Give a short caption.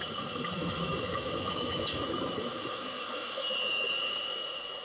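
Scuba breathing heard underwater.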